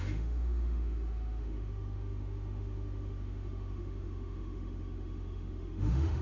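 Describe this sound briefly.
A 1998 Subaru Forester's flat-four engine, with its rear catalytic converter drilled out, heard at the tailpipe.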